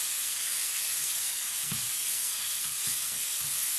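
Green chillies and spiced masala sizzling steadily in a frying pan on a gas flame, with yogurt just poured on top. From about two seconds in, a spoon stirs the mix with short knocks against the pan.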